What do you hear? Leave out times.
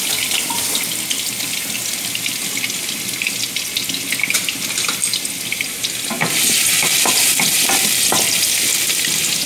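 Minced garlic sizzling in hot oil in a nonstick frying pan, stirred with a wooden spatula that clicks and scrapes against the pan.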